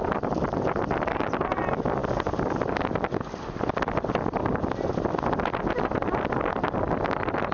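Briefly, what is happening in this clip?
Wind buffeting the microphone, loud and steady, over the rush of water past the bow of a moving boat.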